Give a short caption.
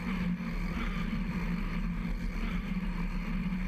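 Steady rolling noise of a recumbent trike riding on a concrete trail: tyre and drivetrain rumble picked up by a camera mounted on the frame, unbroken throughout.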